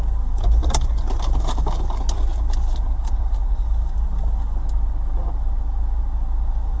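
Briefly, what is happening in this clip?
Steady low rumble of a stopped car idling, heard from inside its cabin.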